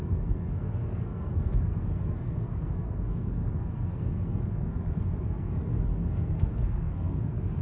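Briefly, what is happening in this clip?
Steady low rumble of a car's engine and tyres on a snow-covered highway, heard from inside the cabin.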